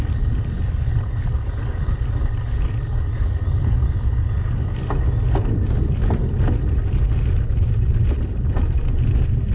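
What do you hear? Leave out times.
Wind buffeting the microphone of a camera mounted on a gravel bike as it rides over a rough, stony dirt track, a heavy low rumble. Over it come many small clicks and rattles from the bike's tyres and frame jolting on the stones.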